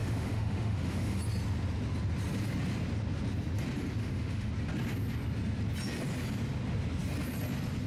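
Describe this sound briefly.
Double-stack intermodal freight train's container well cars rolling past close by: a steady, loud rumble of steel wheels on rail, with irregular clicking as the wheels pass over rail joints.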